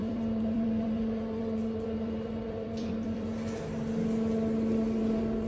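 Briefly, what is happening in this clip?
Steady machine hum at one fixed pitch, like a running electric motor, with a few faint knocks.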